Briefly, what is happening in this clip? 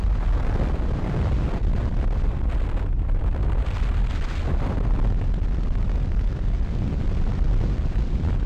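Helicopter in flight with its doors off: a very loud, steady low rumble of rotor and engine with wind noise, overloading the microphone as the helicopter lifts off and climbs.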